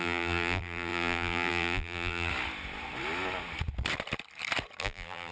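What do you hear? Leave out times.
Motocross bike engine revving up and down as it climbs.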